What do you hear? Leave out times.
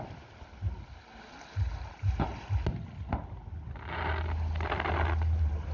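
Fireworks shells bursting, a string of sharp bangs at uneven intervals, some close together.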